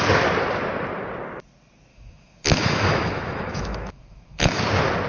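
Three rifle shots, each a sharp crack followed by about a second and a half of echo dying away; the second comes about two and a half seconds after the first and the third about two seconds later.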